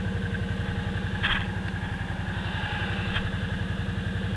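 ATV engine idling steadily, with an even low pulsing. A single short clank about one and a half seconds in.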